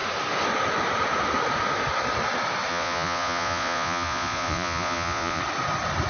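Sea surf washing up a sandy beach, with wind buffeting the microphone in irregular low gusts and a faint steady high hum underneath.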